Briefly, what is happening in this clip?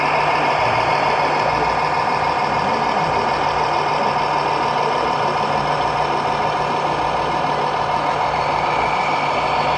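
Steady diesel truck engine sound from a scale RC MAN tipper truck's sound module.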